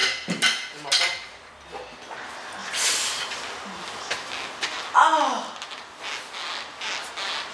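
Scattered short clicks and knocks, with one brief vocal sound about five seconds in whose pitch falls steeply, like a short exclamation or grunt.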